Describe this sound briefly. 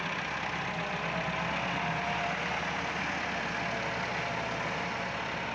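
Tractor's diesel engine running steadily as it tows a trolley loaded with gravel.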